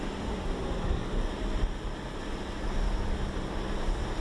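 Kubota M6040SU tractor's four-cylinder diesel engine running hard at a steady speed as the tractor churns through deep mud.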